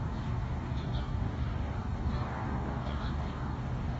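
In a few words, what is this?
bird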